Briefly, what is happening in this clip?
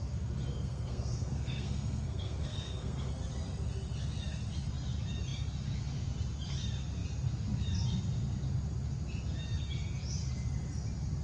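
Outdoor ambience: a steady low rumble with many short, high chirps of small birds scattered throughout.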